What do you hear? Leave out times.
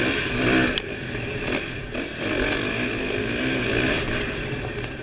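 Dirt bike engine being ridden hard, revving up and down again and again as the rider goes on and off the throttle.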